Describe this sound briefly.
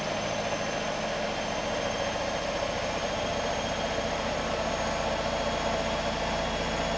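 Hotpoint WM63 washing machine on its spin.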